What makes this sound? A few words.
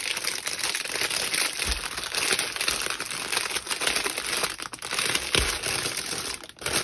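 plastic packaging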